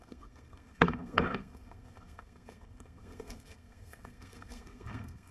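Guinea pigs eating hay: faint crunching and rustling of dry hay, with two sharper, louder rustles close together about a second in.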